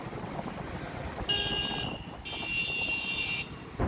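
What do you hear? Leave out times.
Traffic noise and wind buffeting the microphone on a motorbike ride.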